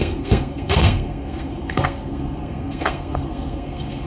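Plastic mixing bowl of grated coconut being handled and tilted on a countertop, giving a few sharp knocks and clicks, the loudest about a second in.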